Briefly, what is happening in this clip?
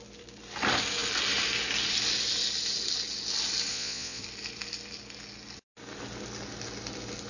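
Ramen pancake frying in melted butter in a nonstick skillet: a few light scrapes of the spatula.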